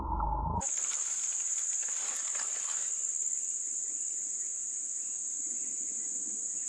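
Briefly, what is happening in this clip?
Steady high-pitched drone of forest insects, with faint rustles of movement through undergrowth now and then.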